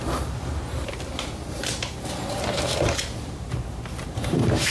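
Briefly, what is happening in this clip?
Handling noise from an Ableton Push 2 controller being taken apart: light clicks and knocks of plastic and circuit board on the bench.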